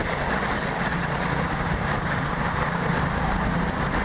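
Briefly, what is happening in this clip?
Miniature railway train running along the track, heard from a riding car: a steady rumble of small wheels on the rails.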